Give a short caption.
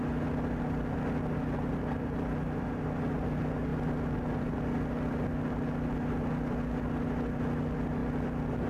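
Steady road and engine noise heard inside a car cruising on a highway, with a constant low hum, played back at double speed.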